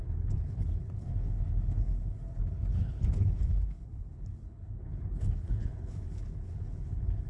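Steady low rumble of road and engine noise inside a moving car's cabin, easing briefly about four and a half seconds in.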